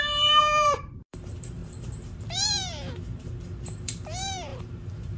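A cat's long, loud meow held at a steady pitch, then two shorter, higher kitten mews about two seconds apart, each rising and falling in pitch.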